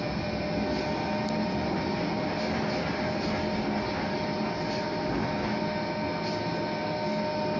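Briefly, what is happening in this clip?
Tram running along street track, heard from inside the car: a steady rolling rumble with a motor whine, and a couple of thumps from the wheels and track.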